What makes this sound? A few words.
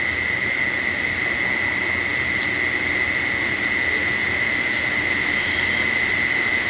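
crickets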